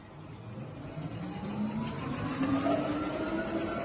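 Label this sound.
CNC lathe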